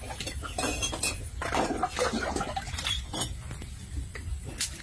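Hollow clay bricks clinking and knocking against one another and the plastic basin as they are picked up and handled, in a few scattered knocks.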